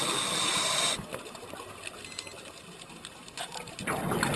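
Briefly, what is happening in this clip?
Scuba diver breathing through a regulator underwater.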